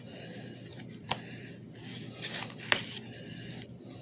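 Kitchen knife chopping diced tomato on a plate: a few sharp taps of the blade against the plate, the loudest about three seconds in.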